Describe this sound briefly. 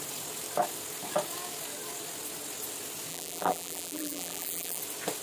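Soft, sticky dough squished and kneaded by hand in a glass bowl: faint wet squelching.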